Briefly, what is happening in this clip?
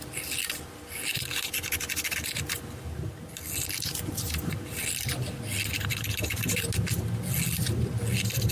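Scissors cutting through paper in a run of crisp snips, with a few short pauses between cuts.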